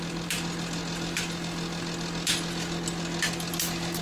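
Sharp clicks and snaps, about five in four seconds, as wiring and a circuit board are pulled loose from the neck of a CRT monitor's picture tube, over a steady low hum.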